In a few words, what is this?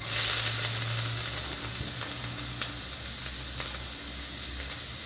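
frying food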